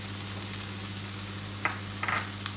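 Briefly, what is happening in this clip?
Sliced onion and capsicum sizzling steadily in a hot frying pan while being stirred with a silicone spatula.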